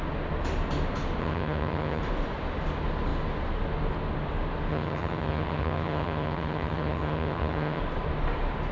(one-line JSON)
{"title": "Ruzafa, Valencia, Valencia, España - Tren Diesel", "date": "2015-04-20 08:22:00", "description": "Tren Diesel en estación de Valencia. Luhd binaural", "latitude": "39.47", "longitude": "-0.38", "altitude": "18", "timezone": "Europe/Madrid"}